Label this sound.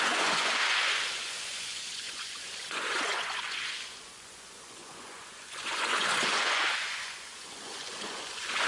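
ocean waves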